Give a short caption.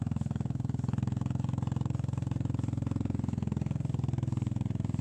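Yamaha Grizzly ATV's single-cylinder four-stroke engine running under load as the quad wades through a long, flooded mud hole.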